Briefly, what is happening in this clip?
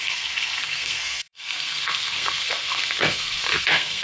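Tomato, onion and cream sabji sizzling steadily in a pan, cooked down dry without oil.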